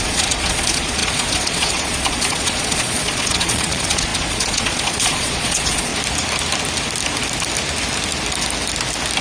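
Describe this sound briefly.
Steady rain falling, a dense, even spatter of small drop ticks with no let-up.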